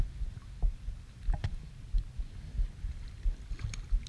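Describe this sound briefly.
Small waves lapping and sloshing around a wading angler standing in shallow bay water, in irregular low surges.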